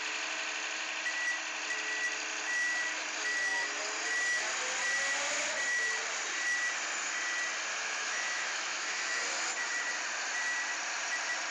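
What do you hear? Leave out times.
Ponsse Elephant King forwarder's Mercedes-Benz OM926 diesel engine running steadily, revving up and back down a few times. A high-pitched warning beeper sounds in runs of beeps throughout.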